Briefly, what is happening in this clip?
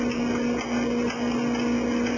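Thompson Scale TSC-350 checkweigher running as packages ride its belt conveyor.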